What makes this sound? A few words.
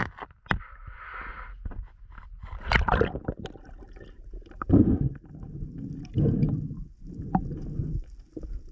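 water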